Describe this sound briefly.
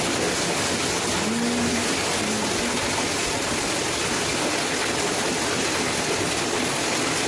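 Steady rain falling: an even hiss that holds level without breaks.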